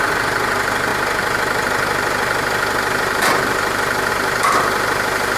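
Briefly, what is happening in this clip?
Compact tractor engine running steadily as its front loader lifts a corrugated metal culvert pipe off a trailer. Several sharp metallic clanks break in as the pipe shifts and knocks.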